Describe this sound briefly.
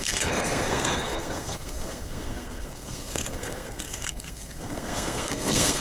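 Scattered soft clicks, crinkles and rustles of close handling noise, such as hands working winter fishing tackle and clothing.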